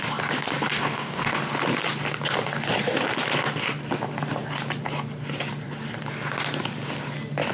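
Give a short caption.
Plastic bubble wrap of a padded mailer crinkling and crackling as it is handled and squeezed. Scattered sharp clicks run through it.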